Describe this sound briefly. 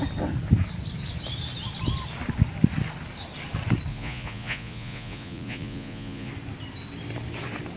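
Small birds chirping on and off over a faint outdoor background.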